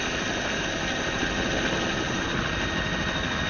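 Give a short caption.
Bell helicopter's engine and rotor running steadily while it taxis low over the tarmac, a constant drone with a steady high whine.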